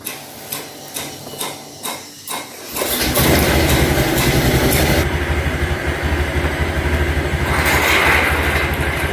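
Honda scooter's single-cylinder engine started about three seconds in, then idling steadily. Near the end a metal gate scrapes as it is pushed open.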